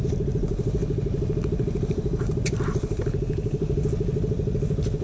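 Hero XPulse 200's single-cylinder engine idling steadily close to the microphone, with a fast, even pulse. A light rustle of paper banknotes being handled sits on top.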